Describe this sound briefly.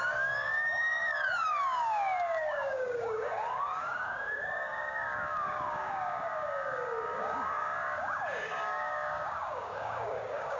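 Emergency vehicle siren wailing.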